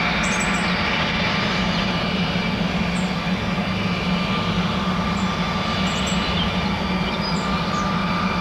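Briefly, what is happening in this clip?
Steady jet engine noise: a constant low hum with a high turbine whine, holding the same level throughout.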